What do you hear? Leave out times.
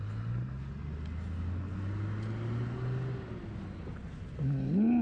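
A vehicle engine pulls away and gathers speed.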